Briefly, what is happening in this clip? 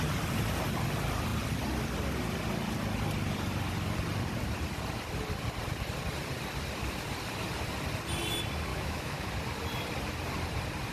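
Heavy rain and road traffic on a flooded street: a steady wash of noise with a low rumble of vehicles driving through standing water.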